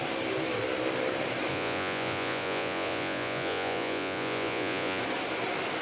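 Car engine running at a steady speed, with a continuous noisy rumble, as the car drives round the wooden wall of a well-of-death pit.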